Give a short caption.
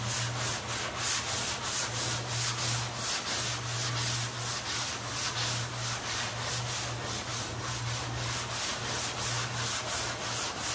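Hand block-sanding the primed bedside panel of a Ford unibody truck: a sanding block rubbed back and forth over the panel in quick, even strokes. A low hum comes and goes underneath.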